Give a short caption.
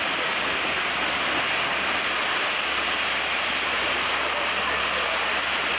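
SANY hydraulic excavator at work demolishing shacks: its diesel engine runs under a loud, steady wash of noise, with faint voices in the background.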